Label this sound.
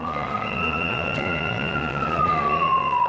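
siren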